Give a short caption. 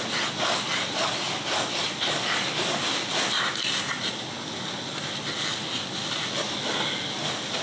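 Yarn being wound round and round a small piece of cardboard, a faint, irregular rustle as each turn slides over the card.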